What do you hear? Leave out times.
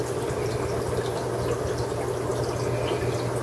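Aquarium filter return trickling and splashing steadily into an open-top fish tank, over a low steady hum.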